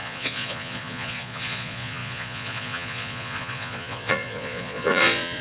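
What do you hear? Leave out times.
Taro and fish-head curry simmering and bubbling in a steel kadai while a long steel ladle stirs and scrapes it. Several sharp metal clanks come as the steel lid is handled and set on the pan.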